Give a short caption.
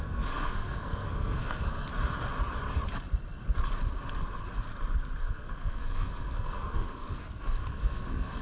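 Mountain bike rolling fast down a dirt trail: wind buffeting the microphone and tyre noise, with scattered knocks and rattles from the bike over bumps. A steady higher hum runs through it and drops out briefly a few times.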